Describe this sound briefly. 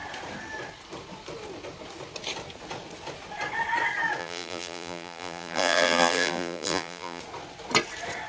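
Chickens clucking.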